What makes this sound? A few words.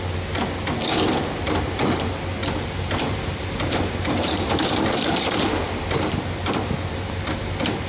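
packing machine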